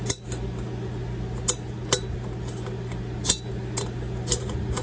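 A steel 90-degree pick clicking and scraping against the metal bezel and retaining tabs of an Oldsmobile dash clock, with several sharp, irregular metallic clicks as it hunts for a hidden tab behind the face plate to bend it out. A steady hum from a space heater runs underneath.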